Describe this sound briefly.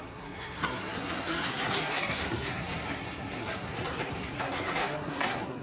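Freight wagons of a braking freight train rolling slowly past on their cast three-piece bogies: a steady rumble of steel wheels on rail, broken by several sharp knocks and clanks.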